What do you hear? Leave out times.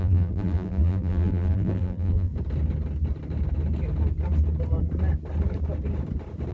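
Steady low rumble inside a moving cable-car gondola, with wind buffeting the microphone and scattered brief knocks and rustles.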